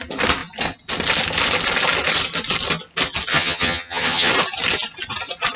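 Plastic bread bag crinkling and rustling as it is handled and opened. It comes in short bursts at first, then in a long, dense spell about a second in, then in bursts again.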